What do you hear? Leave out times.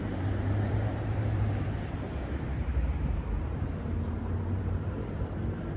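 Road traffic.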